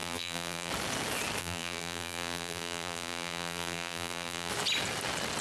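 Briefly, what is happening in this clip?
Wood fire crackling in a homemade stove's firebox, with a few sharp pops.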